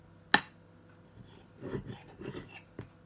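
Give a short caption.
Knife and fork on a ceramic plate while cutting a pancake.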